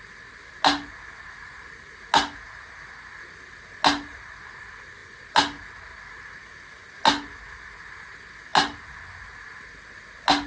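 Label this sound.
metronome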